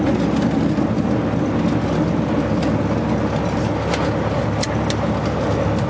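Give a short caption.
Cessna 150's Continental O-200 four-cylinder engine running steadily, heard from inside the cockpit as a constant drone.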